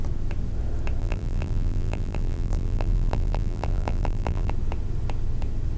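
Stylus writing on a tablet: a quick, irregular run of light clicks and taps as the words are handwritten, over a low steady hum.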